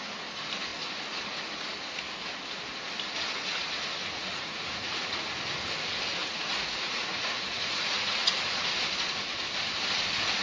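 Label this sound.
rain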